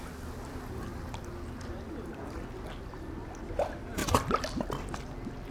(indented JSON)
{
  "title": "Novigrad, Croatia - round hole",
  "date": "2013-07-20 22:35:00",
  "description": "sounds of sea from near the round hole",
  "latitude": "45.31",
  "longitude": "13.56",
  "timezone": "Europe/Zagreb"
}